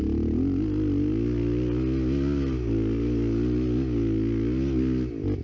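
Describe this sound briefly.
Dirt bike engine revving hard under load on a steep dirt hill climb, its pitch rising and falling over and over with the throttle.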